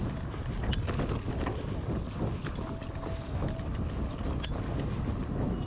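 Wind buffeting a GoPro 9 action camera's microphone as a Specialized Chisel hardtail mountain bike rolls along a road, with steady tyre rumble and frequent irregular clicks and rattles from the bike.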